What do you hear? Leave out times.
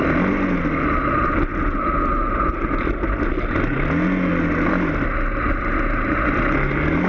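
Trail motorcycle engine running on a rough dirt track, heard on board.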